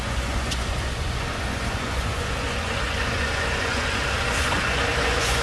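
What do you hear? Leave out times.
Pickup truck engine running, heard from inside the cab.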